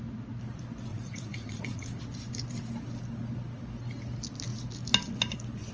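Steak knife sawing through a grilled tomahawk steak, with faint scraping and small clicks of cutlery, and two sharp clicks of knife or fork on the plate about five seconds in. A steady low hum runs underneath.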